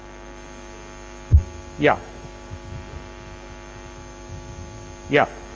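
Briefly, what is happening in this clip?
Steady electrical mains hum on the sound system.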